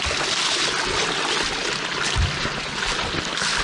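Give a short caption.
Small forest creek trickling and babbling, a steady running-water sound.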